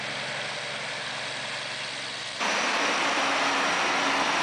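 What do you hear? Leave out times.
Heavy Pacific logging truck diesel engines heard in a run of short clips joined by abrupt cuts: first a loaded log truck's engine running with a steady pitched drone.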